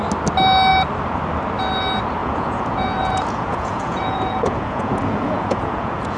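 Porsche Taycan power trunk lid closing after its close button is pressed: four warning beeps about a second apart, the first the loudest, then a short knock near the end as the lid shuts.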